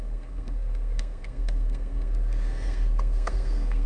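A few light, separate clicks and taps of a small Phillips screwdriver on plastic and metal laptop parts as a screw is driven into a small IO board in the palm rest, over a steady low hum.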